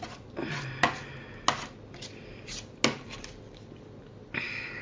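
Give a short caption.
Metal spoon scraping and clinking against a disposable aluminium foil lasagna tray while scooping out a bite.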